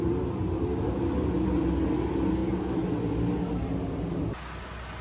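Race car engines running on the track, their note rising and falling as the cars lap. It cuts off suddenly about four and a half seconds in, leaving a quieter hum.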